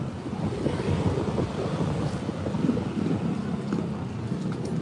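Vehicle engine running steadily while riding, with wind buffeting the microphone.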